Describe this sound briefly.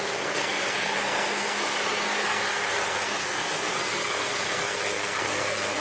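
MD 500-type light turbine helicopter running close by at power, a steady turbine whine and rotor noise as it lifts off and hovers.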